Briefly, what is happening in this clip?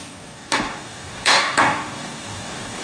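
Torque wrench and hex socket clicking on the head bolts of a cast iron air compressor pump while they are retorqued to 26 newton metres after break-in. The sharp metallic clicks come irregularly, some singly and some in quick pairs.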